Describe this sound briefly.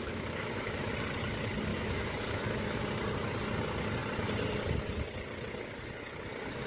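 Volvo FL fire engine's diesel engine running as it pulls out of the station.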